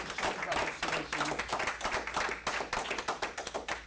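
A group of people applauding: many hand claps close together, kept up steadily.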